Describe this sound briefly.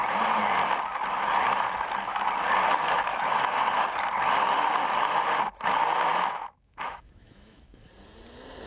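Brushless electric motor and plastic gearbox of an RC snowmobile driving its track through soft snow: a loud, rough mechanical whir heard close up from a camera on the sled.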